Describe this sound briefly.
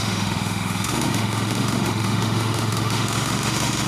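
Predator 212 single-cylinder gas engine running steadily, turning the boat's inboard propeller shaft through its bearings and U-joint.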